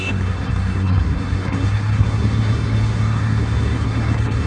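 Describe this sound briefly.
Compact farm tractor's engine running steadily while it drives a mini round baler, whose machinery adds a steady mechanical noise over the engine.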